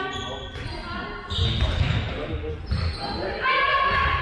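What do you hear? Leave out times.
Handball bouncing on a sports hall floor, a series of dull thuds.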